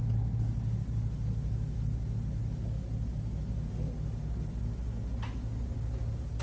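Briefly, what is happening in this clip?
Fast crew boat's engines running, a steady low drone heard from inside the vessel's interior.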